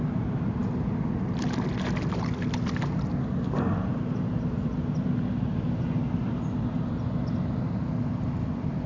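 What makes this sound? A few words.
hum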